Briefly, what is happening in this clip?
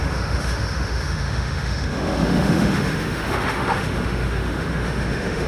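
Engines and tyres of a convoy of SUVs, a Toyota Fortuner among them, moving off past the camera: a steady low rumble.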